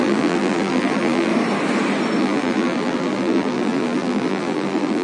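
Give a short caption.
City street traffic.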